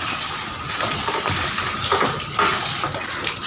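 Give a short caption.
Water gushing steadily from a hose pipe, a continuous rushing hiss with a few sharp knocks.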